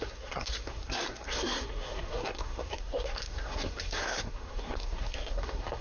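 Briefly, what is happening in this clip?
Close-up mouth sounds of biting and chewing milk-soaked, sugar-coated twisted fried dough: many small wet clicks with a few louder bites.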